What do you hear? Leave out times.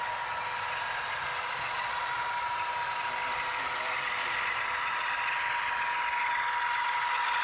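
HO scale model diesel locomotive's DCC sound decoder playing a running diesel engine through its small onboard speaker.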